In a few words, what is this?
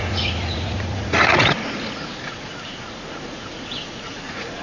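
soil handling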